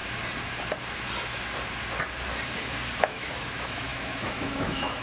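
Scattered light clicks and taps of hand tools working on a leather work boot being torn down, one sharper click a little past halfway, over a steady low hum.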